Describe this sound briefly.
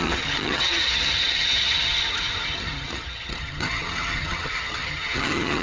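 Yamaha motocross bike's engine at race pace, revving up in rising sweeps again and again as the rider accelerates and shifts, falling away between runs. Heavy wind rush on the helmet-mounted camera's microphone is underneath throughout.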